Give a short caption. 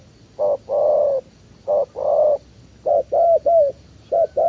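Zebra dove cooing.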